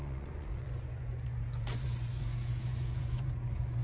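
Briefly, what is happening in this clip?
Road noise inside a moving car: a steady low drone of engine and tyres on a snow-covered road.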